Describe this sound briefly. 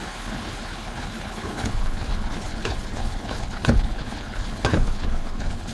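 Carrot and root-vegetable strips sizzling as they are stir-fried in a cast-iron pot while the seasoning liquid boils away.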